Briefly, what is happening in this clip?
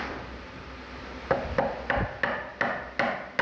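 Wooden mallet striking a wood chisel, chopping a notch into a wooden board.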